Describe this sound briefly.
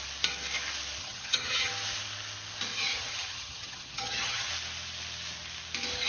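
Egg kalakki frying in curry gravy on a hot flat iron griddle (tawa): steady sizzling, with a metal spatula scraping and tapping on the pan again and again as the egg is folded and lifted.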